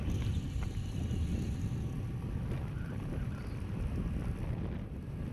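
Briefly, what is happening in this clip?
Wind buffeting the microphone with a steady low rumble of a moving vehicle.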